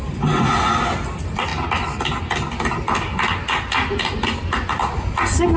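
A breath blowing out birthday candles, then a few people clapping in a steady rhythm of about three to four claps a second, heard from a film soundtrack over the screening's loudspeakers; voices come in near the end.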